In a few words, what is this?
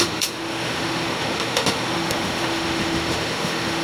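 wire connector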